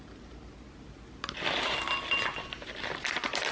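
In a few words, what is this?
pouring cereal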